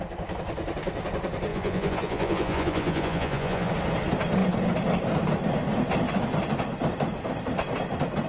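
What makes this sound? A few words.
steam locomotive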